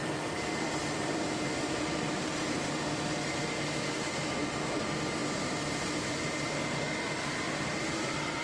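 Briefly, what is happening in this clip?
Boeing 767's twin turbofan engines at taxi power as the airliner rolls past: a steady loud rush with a high whine.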